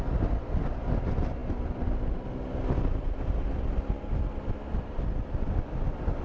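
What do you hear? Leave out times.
Heavy wind buffeting on the microphone of a motorcycle at road speed, over the steady running of a Triumph Tiger Explorer 1200's three-cylinder engine.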